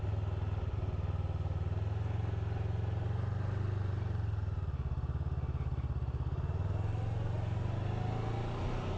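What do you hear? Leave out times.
Honda Rebel 500's parallel-twin engine running at low revs during slow-speed turns.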